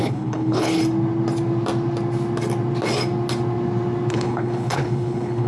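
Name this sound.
knife chopping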